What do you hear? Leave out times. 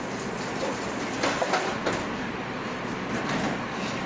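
Commercial kitchen clatter: sharp knocks and clanks of metal pans and utensils over a steady background din.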